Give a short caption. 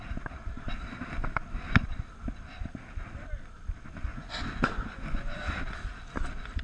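Running footsteps with gear rattling and clothing rubbing against the chest-mounted camera, as an airsoft player moves across grass and through brush.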